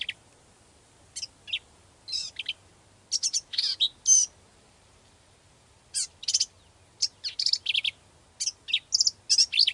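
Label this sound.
black-capped vireo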